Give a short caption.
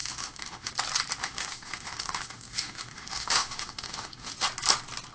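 Foil wrapper of a trading-card pack crinkling and tearing as it is opened by hand.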